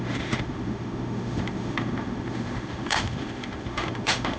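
White plastic DVD keep case being handled and snapped shut: a light click, then two sharp plastic clicks about a second apart, the first the loudest.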